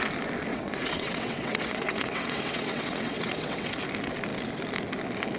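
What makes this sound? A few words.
frying fish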